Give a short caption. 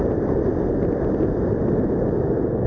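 Motorcycle engine running under a steady rumble of road and wind noise on a helmet camera.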